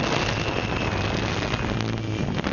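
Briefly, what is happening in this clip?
Multirotor drone's electric motors and propellers buzzing steadily, heard close from its on-board camera, with a rushing hiss over them.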